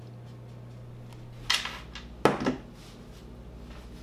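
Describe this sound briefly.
Steamer clams and bay mussels clattering in a wok of bubbling broth as a cleaver stirs them.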